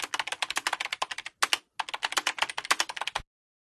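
Rapid typing on a computer keyboard: a quick run of keystrokes with two brief pauses, stopping short about three and a half seconds in.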